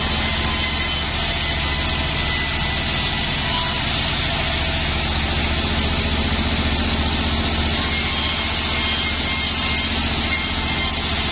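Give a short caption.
Band sawmill running steadily, a constant low hum with a high whine, its vertical band blade sawing joar wood.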